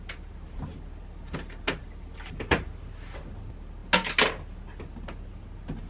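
Scattered light knocks and clicks of someone moving about a small room and handling things, with two sharp knocks close together about four seconds in, of the kind a cupboard door or drawer makes.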